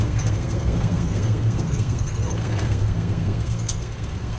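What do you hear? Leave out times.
Steady low rumble of a passenger coach running on the rails, heard inside the car, with scattered clicks and rattles from the wheels and car body.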